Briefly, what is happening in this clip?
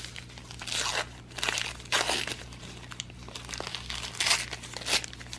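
Christmas wrapping paper being torn and crinkled by hand while a small wrapped gift is unwrapped, in irregular short bursts, over a low steady hum.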